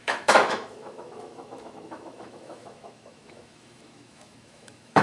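Handling noise: a few sharp knocks and a clatter in the first second, faint scraping for a couple of seconds after, then a sudden loud rustle near the end.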